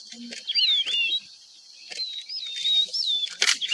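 A bird singing in gliding, wavering whistles, in two phrases, the second longer. A sharp click near the end is the loudest sound.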